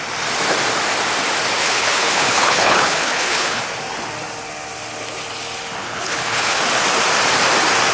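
Sea surf washing onto a sandy beach, swelling and fading twice as the waves come in.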